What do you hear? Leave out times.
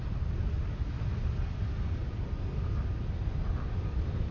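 Wind buffeting the microphone.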